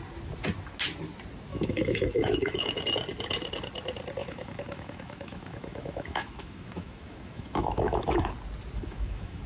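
Beer poured from a can into a tilted glass, the liquid splashing and fizzing as the glass fills, starting about one and a half seconds in.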